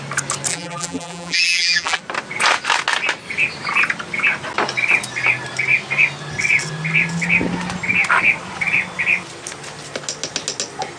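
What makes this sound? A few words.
bird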